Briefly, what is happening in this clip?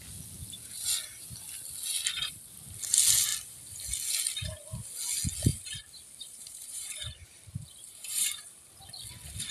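Threshed straw tossed with a pitchfork for winnowing.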